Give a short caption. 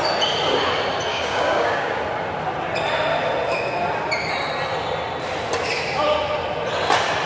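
Badminton rallies in a large, echoing hall: repeated sharp racket strikes on the shuttlecock, with short shoe squeaks on the court mat.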